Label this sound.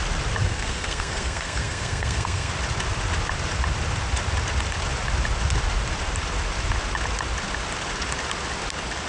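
rain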